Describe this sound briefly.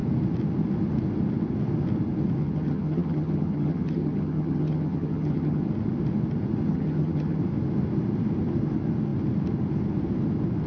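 Steady cabin noise inside a Solaseed Air Boeing 737-800 climbing out after takeoff: a low, even rumble of jet engines and rushing air that holds unchanged.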